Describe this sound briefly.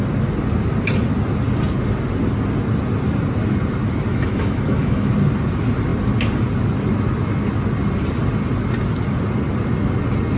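Steady low roar of a commercial Chinese kitchen's background machinery, with a few faint clinks of utensils.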